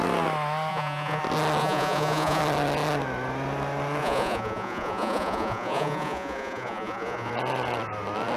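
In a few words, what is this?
chainsaw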